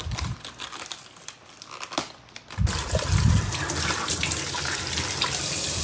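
Lettuce leaves being torn from the head with soft crinkling crackles, then from about three seconds in a kitchen tap running steadily as the lettuce is rinsed under it by hand.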